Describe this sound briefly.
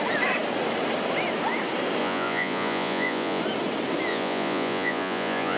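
Steady beach ambience.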